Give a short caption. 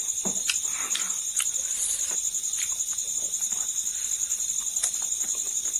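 Close-up chewing of dry-fried spicy silkworms bitten off a skewer, with scattered sharp crunches and mouth clicks.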